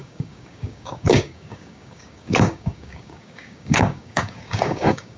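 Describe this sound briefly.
Hands squeezing, pressing and pulling a large mass of wet slime, making irregular squishing and sharp popping sounds with short pauses between them.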